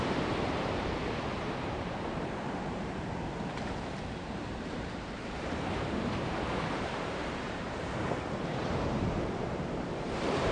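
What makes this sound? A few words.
surf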